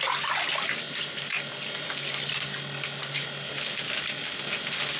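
Water splashing and sloshing in an ice-fishing hole as a small lake trout is let go back down it, with scattered clicks and crackles throughout over a low steady hum.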